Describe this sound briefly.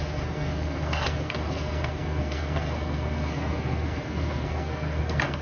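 A metal spoon stirs evaporated-milk sauce in a stainless-steel frying pan, clinking and scraping against the pan a few times over a light sizzle and a steady low hum.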